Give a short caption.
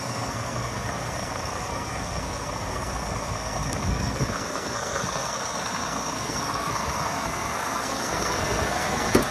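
Scania R490's 13-litre straight-six diesel idling steadily.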